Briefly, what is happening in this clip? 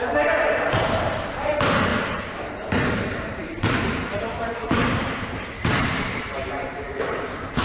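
Basketball bouncing repeatedly on an indoor gym court, with sharp thuds throughout, as players' voices call out across the hall.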